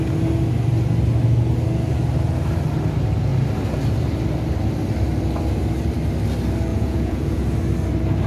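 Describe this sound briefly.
Excavator's diesel engine running steadily while its arm digs sludge out of a drainage ditch.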